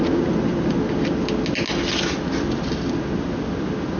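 Sticker handling: a few light, sharp clicks and taps, bunched a little under two seconds in, as clear date-dot stickers are peeled from their sheet with tweezers and pressed onto a paper journal page.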